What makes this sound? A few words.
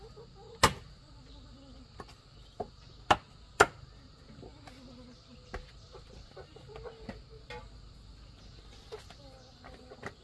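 machete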